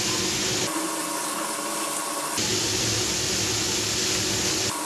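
Minced chicken sizzling steadily in a frying pan as the liquid it released cooks off.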